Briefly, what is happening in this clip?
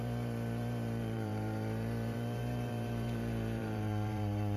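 62cc earth auger's petrol engine running at a steady speed, its pitch wavering slightly.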